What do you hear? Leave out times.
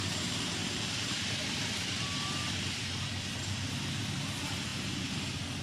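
Steady low rumble of a vehicle engine running.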